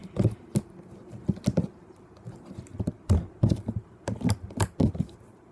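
Sticky homemade slime being kneaded, pressed against a tabletop and stretched by hand, giving irregular sharp clicks and pops, a few louder ones a little past the middle.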